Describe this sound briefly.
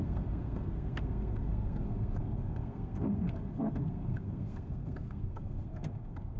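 Steady engine and road noise inside a moving car's cabin, with the turn indicator ticking evenly.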